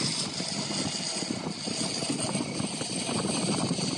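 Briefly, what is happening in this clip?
Band saw running, its blade cutting curves through a pine board.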